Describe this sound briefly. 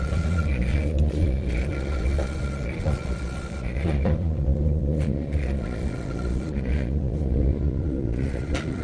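Sony MXD-D3 MiniDisc drive reading the disc's table of contents: faint mechanical whirring.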